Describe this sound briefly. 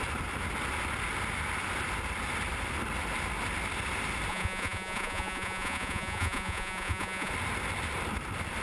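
Freefall wind rushing over a skydiver's camera microphone: a loud, steady rush of air with no let-up.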